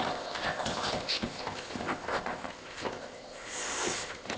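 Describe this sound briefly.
A cardboard box being opened and handled: scattered taps, rustles and scrapes of cardboard.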